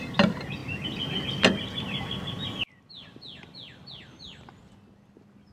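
Songbirds singing, with a few sharp clicks of a knife and fork against a plate in the first three seconds. About three seconds in, a bird gives a quick run of five falling whistles, followed by fainter chirps.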